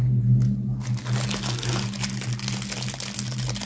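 Thin clear plastic wrapping crinkling as it is pulled and peeled off a packaged item by hand. The crinkling thickens about a second in and carries on continuously.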